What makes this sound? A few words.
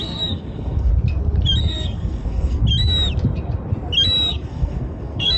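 gull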